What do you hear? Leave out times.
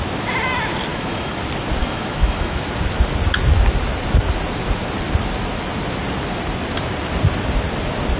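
Thin, high chirps from small birds in the trees, coming in quick irregular runs.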